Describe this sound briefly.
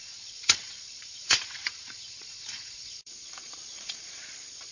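A long knife chopping sugar cane stalks.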